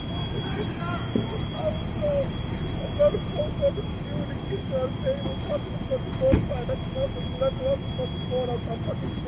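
Outdoor sound of a working house fire: a steady low rumble of idling fire apparatus under distant voices calling out in short bursts, with a constant high-pitched tone running throughout. A single sharp click comes about six and a half seconds in.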